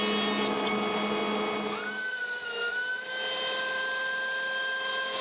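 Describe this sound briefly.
Woodworking power tools running in turn.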